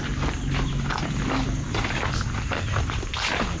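Footsteps walking on a dirt and gravel path, irregular steps about two a second.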